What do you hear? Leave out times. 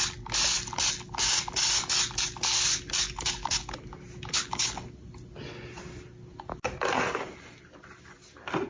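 Trigger misting spray bottle spraying 6% hydrogen peroxide onto a comic book's back cover.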